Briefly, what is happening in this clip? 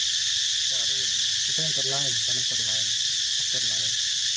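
Steady, unbroken high-pitched drone of an insect chorus.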